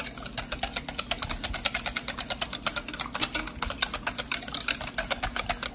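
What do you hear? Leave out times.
A utensil clicking rapidly against a mixing bowl while stirring condensed and evaporated milk together.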